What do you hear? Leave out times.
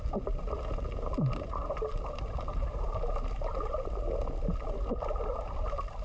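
Muffled underwater water noise picked up by a submerged camera: a steady low rushing with scattered short knocks and gurgles.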